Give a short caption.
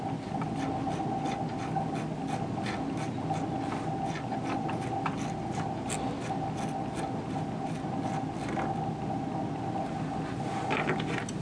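Rod-wrapping thread being wound by hand onto a rod blank: a soft scratchy rubbing with many faint ticks, over a steady faint hum.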